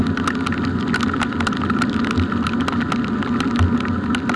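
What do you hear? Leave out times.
Electric bike ridden through heavy rain: raindrops ticking on the microphone over the hiss of tyres on the wet road, with a steady motor whine underneath.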